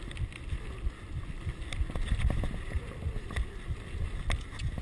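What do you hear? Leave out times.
Mountain bike riding fast down a dirt trail: steady noise of tyres and wind on the handlebar-mounted camera, broken by frequent rattles and knocks from the bike over bumps.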